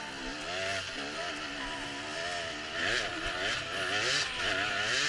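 Racing engines running hard, their pitch rising and falling over and over as they rev, with more than one engine heard at once.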